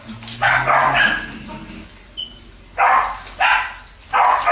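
A dog barking, several separate barks with short pauses between them.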